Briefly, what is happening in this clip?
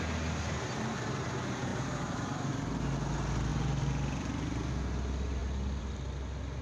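Road-building machinery running steadily: first a street with a motor grader and motorcycles.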